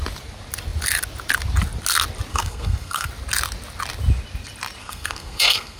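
A person biting and chewing cooked crab close to the microphone: a string of sharp cracks and crunches as the shell breaks between the teeth, the sharpest one near the end.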